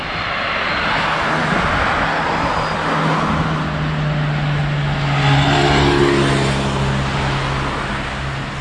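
Motor vehicle going by on a city street: a steady engine hum over tyre and traffic noise, loudest about five and a half seconds in.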